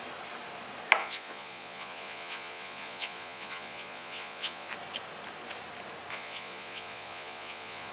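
Irregular light clicks and taps of hands setting sliced kimbap into a clear plastic lunch container, over a steady hiss. The sharpest click comes about half a second in, another near the end.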